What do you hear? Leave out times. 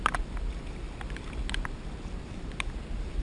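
Steady low wind rumble on an action camera's microphone.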